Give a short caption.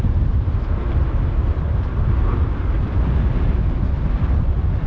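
Steady low wind rumble buffeting the microphone of a camera on a moving bicycle, with the rush of riding along an asphalt road.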